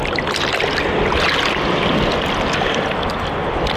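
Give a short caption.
Choppy bay water sloshing and splashing around a wader's legs and a metal detector's search coil, with irregular sharp splashes over a steady wash of waves and wind rumbling on the microphone.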